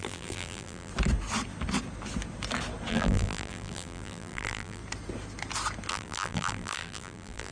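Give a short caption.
Small clicks and clinks of metal rivets being picked over and a cordless drill's chuck being tightened.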